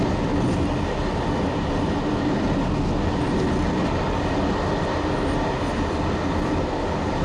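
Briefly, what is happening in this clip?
Running noise of a passenger train at speed, heard from inside the locomotive cab: a steady rumble of wheels on rail with light clicking.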